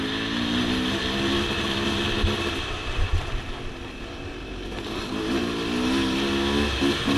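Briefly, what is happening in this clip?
Yamaha dirt bike engine heard from the rider's helmet, revving up and backing off as it is ridden along a dirt trail, its pitch climbing in runs a few times, with a steady rush of hiss over it.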